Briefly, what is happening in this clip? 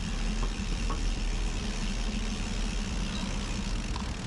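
Steady wind and road noise from riding a bicycle along a road: a loud low rumble of wind on the microphone under an even hiss, with traffic noise.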